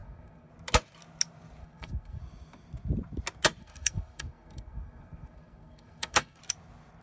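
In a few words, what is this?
staple gun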